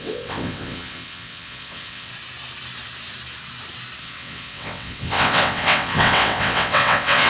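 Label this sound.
frying bacon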